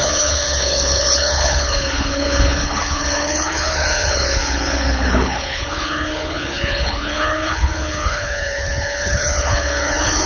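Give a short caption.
Nitro RC helicopter (Align T-REX 600N with an O.S. .55 two-stroke glow engine and tuned pipe) in flight, its engine and rotor whine rising and falling in pitch as it manoeuvres and passes.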